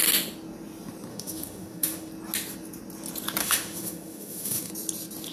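Thin plastic wrapper of a surprise-egg toy packet torn and rustled briefly at the start, then only faint crinkles and small clicks as the paper leaflet and plastic capsule are handled.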